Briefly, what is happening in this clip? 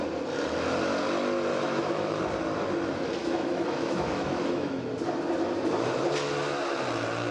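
Motorcycle engines revving inside a steel-mesh globe of death, their pitch rising and falling over and over as the riders circle the sphere.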